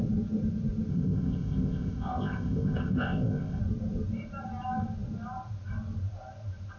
Recording from contact mic attached to metal support structure of lighthouse catwalk. Catwalk allowed lighthouse keeper access to lighthouse in high waves.
Michigan, United States